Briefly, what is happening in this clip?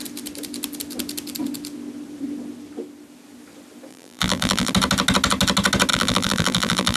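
Gazzew Boba U4 62g silent tactile keyboard switches.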